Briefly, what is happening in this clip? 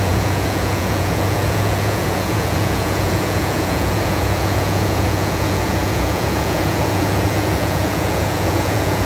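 Cockpit noise of an ATR 72-500 turboprop airliner in level cruise: its two Pratt & Whitney Canada PW127 engines and propellers give a steady low drone, with a constant hiss of airflow over it.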